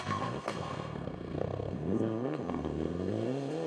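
Citroën DS3 rally car's engine accelerating out of a bend and away. A single sharp crack comes at the start. About two and a half seconds in the revs rise and drop quickly at a gearshift, then climb steadily again.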